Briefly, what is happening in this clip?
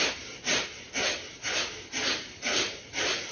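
Kapalabhati-style pulsed breathing.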